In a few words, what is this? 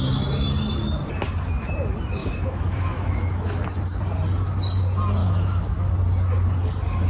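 bird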